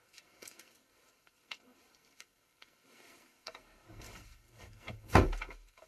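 Scattered light clicks and knocks, then a low rumble with one loud, sharp thump about five seconds in.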